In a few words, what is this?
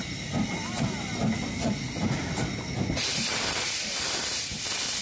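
steam locomotive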